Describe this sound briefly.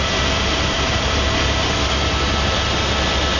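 Helicopter in flight heard from inside its cabin: steady, loud engine and rotor noise with a deep drone and several faint, steady whining tones above it.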